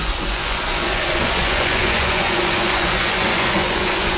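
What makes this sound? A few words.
appliance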